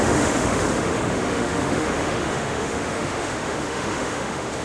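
Steady rushing noise, loudest at the start and easing off a little.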